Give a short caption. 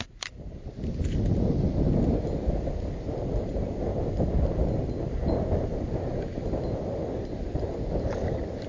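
Wind buffeting an action-camera microphone in a steady low rumble, with a few sharp clicks.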